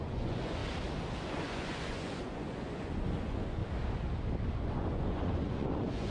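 Sea swell surging and breaking over a rock ledge, whitewater washing across the rocks, with strong wind buffeting the microphone. The wash swells louder about half a second in and again near the end.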